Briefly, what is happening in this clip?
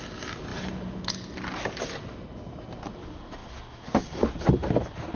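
Cardboard sheet being handled. A scraping rustle comes first.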